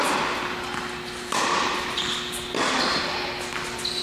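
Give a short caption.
Tennis balls struck by rackets in an indoor hall.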